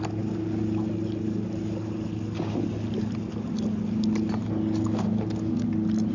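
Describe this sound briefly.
A steady low engine drone holding one pitch, with scattered clicks and knocks.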